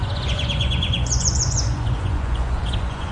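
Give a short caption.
Steady rain hiss with songbirds chirping over it.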